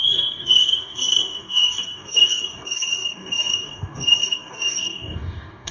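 A run of about nine short, high-pitched beeps or chirps, roughly two a second, their pitch easing slightly downward and stopping shortly before the end.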